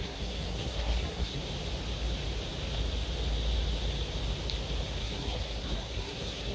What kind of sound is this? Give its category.
Soundscapes > Indoors